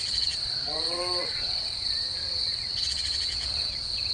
Soundscapes > Nature
orthoptères StLéger Soir
Orhtoptera singing in the evening in a cows' pasture. St-Léger, Bourgogne, France EM272 mics in AB Stereo
crickets, field-recording, night, orthoptera